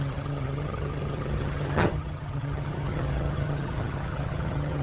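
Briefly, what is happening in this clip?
Vehicle engine idling steadily with a low hum.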